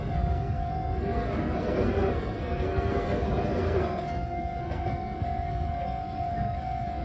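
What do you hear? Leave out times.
Japanese railway level-crossing warning bell ringing continuously, over a low rumble of traffic.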